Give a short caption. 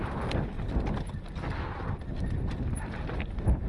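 Mountain bike descending a rocky dirt trail: tyres crunching and knocking over loose stones and the bike rattling, over a steady rumble of wind on the helmet-camera microphone.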